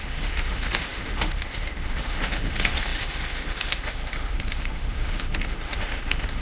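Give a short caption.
Mountain bike riding down a rough dirt trail: a steady low rumble with frequent clicks and rattles as the bike jolts over stones and roots.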